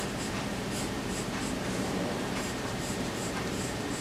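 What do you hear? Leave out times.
Graphite pencil scratching on drawing paper in many short, light sketching strokes, over a steady low hum.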